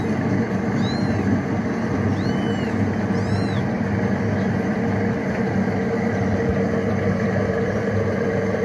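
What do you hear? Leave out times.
A steady mechanical hum.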